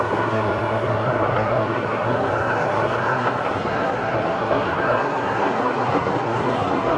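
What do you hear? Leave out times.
Airliner engines running.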